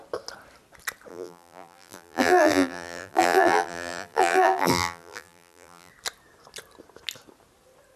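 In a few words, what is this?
cough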